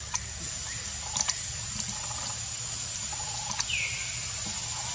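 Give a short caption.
Outdoor background of a steady low rumble and a steady high thin whine.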